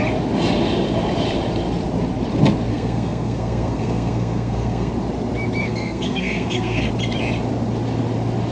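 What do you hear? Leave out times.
Gondola cable system running with a steady low rumble and hum.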